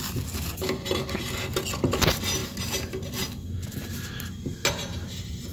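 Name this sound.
wood sticks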